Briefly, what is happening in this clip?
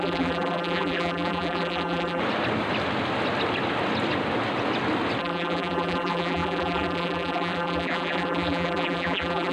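Heavy rain falling steadily as an even hiss.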